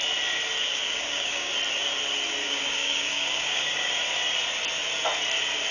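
Electric motor and rotors of a micro RC toy helicopter whirring steadily in flight, the pitch wavering slightly, with a light tap about five seconds in.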